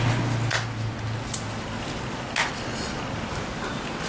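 White glue slime being stretched and pulled, giving two sharp snapping pops about two seconds apart with a fainter click between them.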